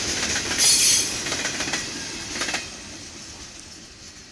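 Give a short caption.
A CSX coke train's hopper cars rolling past close by, their wheels clacking rhythmically over the rail joints.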